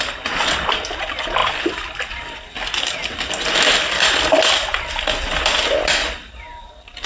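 Dry dead palm fronds crackling and rustling under a person's feet and hands, with some water sloshing as he steps about on the frond mat over shallow swamp water. It is busiest in the middle and dies to a lull near the end.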